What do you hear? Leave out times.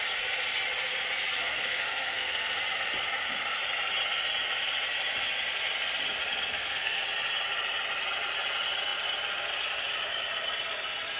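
HO-scale Broadway Limited Centipede model locomotives running past close by, a loud, steady mechanical running noise.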